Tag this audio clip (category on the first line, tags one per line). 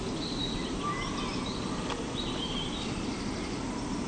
Soundscapes > Nature
raspberry-pi
nature
data-to-sound
alice-holt-forest
field-recording
Dendrophone
modified-soundscape
soundscape
sound-installation
weather-data
natural-soundscape
artistic-intervention
phenological-recording